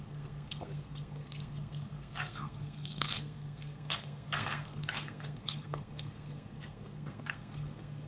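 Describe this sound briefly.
Close-up eating sounds.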